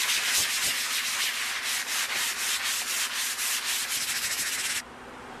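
Hand sanding of a stripped wooden tabletop with a sanding block, in quick back-and-forth strokes about three a second. The rasping stops abruptly about five seconds in, leaving a fainter steady background.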